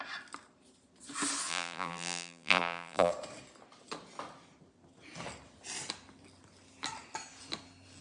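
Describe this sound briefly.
Rolling pins knocking and rolling against a stone countertop as pizza dough is rolled out: irregular clacks, thumps and rolling rumbles.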